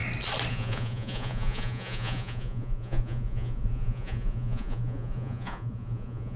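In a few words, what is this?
packaging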